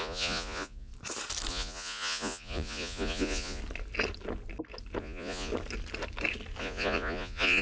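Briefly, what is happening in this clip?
Close-miked chewing of a mouthful of burger dipped in cheese sauce: quick, wet crunches and smacks.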